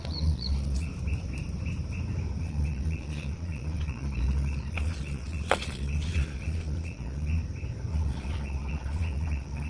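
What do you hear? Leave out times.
A cricket chirping in a fast, even pulse.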